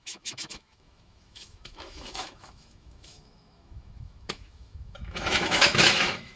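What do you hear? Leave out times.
Ratchet wrench clicking in quick runs as a bolt is worked on a car's front hub, among scrapes and knocks of tools and brake parts.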